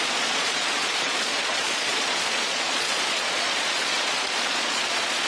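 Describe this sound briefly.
Hailstorm.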